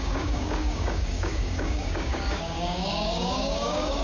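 A fairground ride's fog machine hissing out smoke over a deep, steady rumble, with a series of sharp knocks in the first half. Near the end comes a rising whine.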